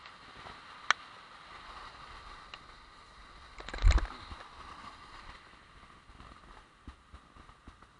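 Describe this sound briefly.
Tyres hissing and swishing over a rain-soaked road.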